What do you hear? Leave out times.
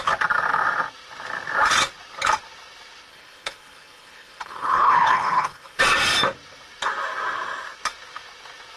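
A tiger shark biting and rubbing at a wire bait cage underwater.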